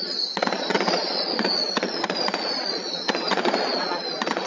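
Fireworks going off: a quick, irregular string of sharp bangs over high whistles that keep falling slowly in pitch.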